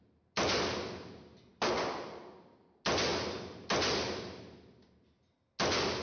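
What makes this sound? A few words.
rifle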